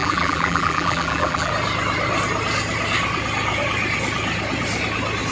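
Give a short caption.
Rippa mini excavator's small diesel engine idling steadily.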